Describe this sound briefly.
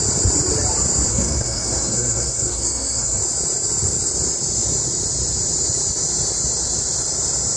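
Cicada calling with a steady, continuous high-pitched buzz, which the recordist takes for a green cicada.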